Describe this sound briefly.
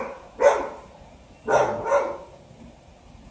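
A dog barking: six loud barks in three pairs, with short gaps between the pairs.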